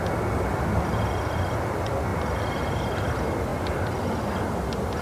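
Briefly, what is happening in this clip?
Jet airliner engines running at a distance: a steady rushing noise with a thin high whine, slowly fading.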